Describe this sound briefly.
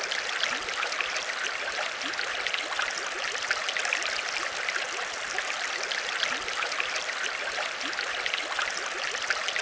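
Steady aquarium bubbling: a dense, unbroken stream of small bubbles in water, many tiny bubble sounds overlapping at an even level.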